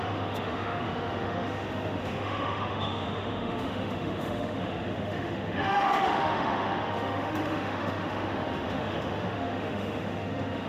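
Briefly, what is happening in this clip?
Badminton hall ambience: a steady hum under a haze of distant voices.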